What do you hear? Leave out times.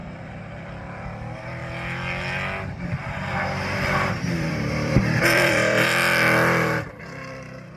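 Rally-raid pickup truck's engine revving hard as it drives past on a dirt track, the pitch rising and dropping back through several gear changes.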